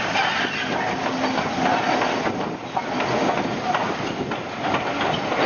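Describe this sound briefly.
LMS Royal Scot class 4-6-0 steam locomotive 46115 Scots Guardsman rolling slowly past into a station.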